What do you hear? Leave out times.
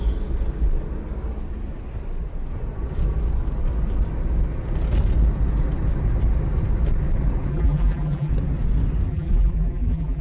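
Car driving, heard through a dashcam inside the cabin.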